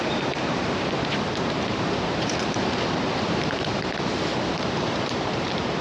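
A cat crunching dry kibble from a plastic bowl: scattered sharp crunches and clicks, a quick cluster about four seconds in, over a steady outdoor hiss.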